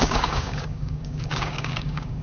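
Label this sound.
handling noise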